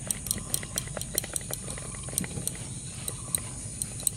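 Biryani being turned with a spoon in a steel pot: irregular light clicks and scrapes of metal on metal, several a second, over a steady high hiss.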